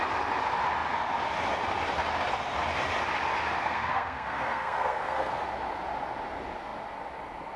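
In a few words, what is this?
train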